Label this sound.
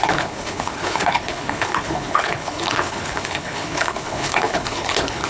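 spatula stirring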